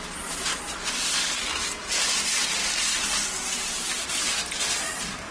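Paper towel rubbing and rustling against a glass-ceramic hob and a steel pot while wiping up spilled soup, with a few short scuffs; the rustling dies away near the end.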